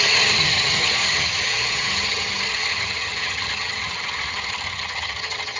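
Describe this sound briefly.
RC car's brushless motor and drivetrain on a flywheel chassis dyno, whining loudly at race speed.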